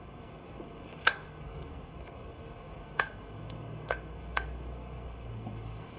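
Sharp small metal clicks, five of them at uneven gaps with the loudest about a second in, as the circlip is worked out of a motorcycle rear brake master cylinder.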